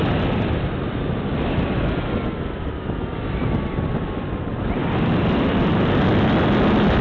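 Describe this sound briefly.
Large RC airplane's engine and propeller running in flight, heard from a camera on the wing, with a steady rush of wind noise.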